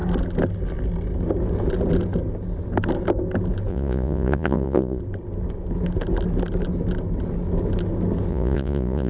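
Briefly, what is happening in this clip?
Cyclocross bike riding over rough off-road ground: a loud, steady rumble of wind and rolling noise with many sharp clicks and knocks from the bike rattling.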